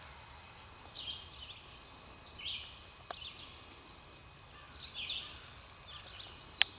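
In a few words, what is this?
songbird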